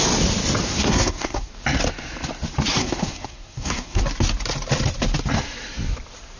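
Cardboard boxes handled and shifted: rustling and scraping of cardboard with irregular knocks and bumps as the kit's box is pulled out of its shipping carton, along with handling noise from the moving camera.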